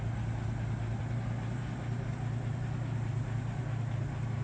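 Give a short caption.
1949 American LaFrance 700 series fire engine idling steadily, a low even engine note.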